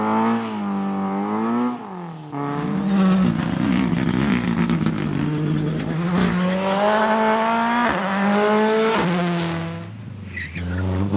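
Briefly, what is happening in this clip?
Rally cars passing one after another as they slide through a corner, engines revving hard and rising in pitch through the gears as they pull away. There are short breaks between cars.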